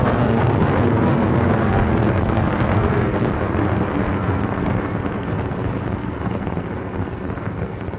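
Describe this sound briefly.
Falcon 9 rocket's nine Merlin 1D first-stage engines at full thrust just after liftoff: a loud, rough rushing noise.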